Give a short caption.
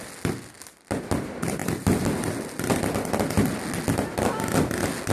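Aerial fireworks going off.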